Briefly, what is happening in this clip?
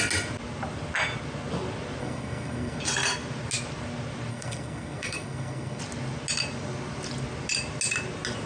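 Metal strainer and ladle scooping chicken feet and ice cubes out of iced water: irregular clusters of sharp clinks and clatter of metal and ice against a stainless steel bowl.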